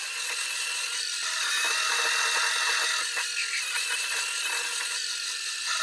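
Small metal lathe facing the end of an aluminium round bar: a steady motor and spindle whine, with the hiss of the cut swelling twice as the tool feeds across the face.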